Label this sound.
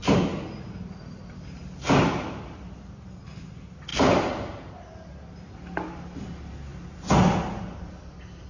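thud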